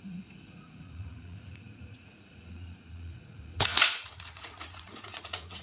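Crickets chirping steadily, then a single air-rifle shot, a sharp crack about four seconds in that rings briefly.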